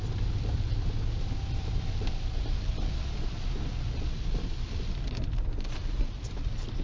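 Rain falling on a car's roof and windshield, heard from inside the cabin over a steady low rumble of the moving car. A few brief clicks come near the end.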